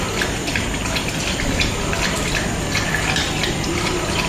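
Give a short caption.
Beagle lapping water from a small bowl.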